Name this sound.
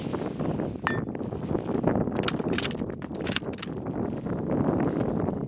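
rifle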